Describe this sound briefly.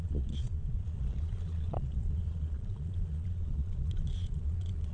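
Steady low rumble of wind buffeting the microphone over choppy sea water.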